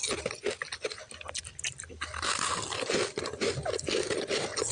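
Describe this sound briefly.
Someone biting and chewing chunks of refrozen freezer frost.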